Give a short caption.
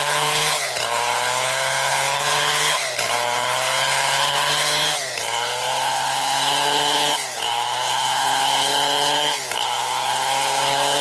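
Stihl 070 two-stroke chainsaw at full throttle ripping a merbau log lengthwise into planks.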